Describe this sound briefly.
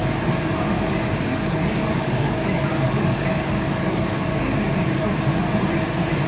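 Okuma Multus mill-turn machine milling the helical flights of a screw with an end mill while the part turns on the C axis, under flood coolant. The cut, spindle and coolant spray make a steady, unbroken machining noise with a constant tone running through it.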